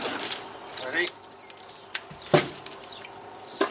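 Shovel blade scraping and scooping cow muck off the farmyard surface in short strokes, the loudest about two and a half seconds in.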